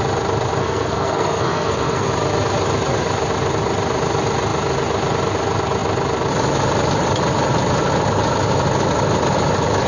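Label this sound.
car engine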